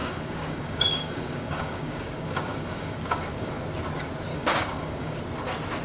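A chef's knife chopping a roasted jalapeño on a wooden cutting board: faint, irregular knocks of the blade against the wood, the strongest about four and a half seconds in, over a low steady hum.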